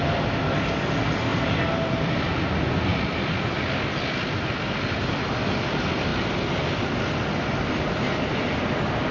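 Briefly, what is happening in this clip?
Boeing 777's twin jet engines at takeoff thrust during the takeoff roll: a loud, steady rumble with a faint whine that slowly falls in pitch as the airliner passes.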